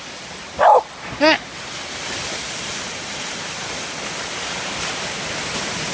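A dog barks twice in quick succession about half a second in, the first the louder. A steady wash of surf from waves breaking on the shore follows.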